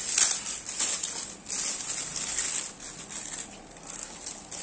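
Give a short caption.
Eating sounds: chewing with a few sharp clicks, like cutlery on a plate, over a steady high-pitched insect buzz that swells and fades.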